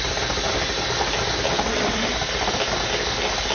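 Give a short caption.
Electric hand mixer running steadily, its twin beaters whipping eggs and sugar in a bowl until the mixture turns pale.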